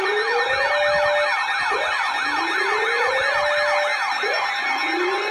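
Emergency sirens sounding together: a fast yelp sweeping up and down about four times a second over a slower wail that rises for about a second, holds, and comes round again every couple of seconds.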